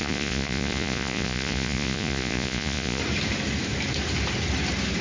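Light rain falling: a steady patter with scattered faint drop ticks.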